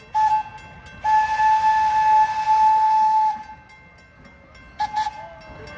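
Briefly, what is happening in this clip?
Steam locomotive whistle blowing a series of blasts over a hiss of steam: a long blast, a short toot, a longer blast.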